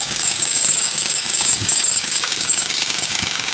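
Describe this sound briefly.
Corded electric demolition hammer (breaker) hammering its chisel bit into the ground, a loud, steady, rapid hammering.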